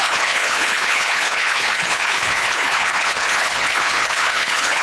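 Studio audience applauding steadily, a dense even clapping.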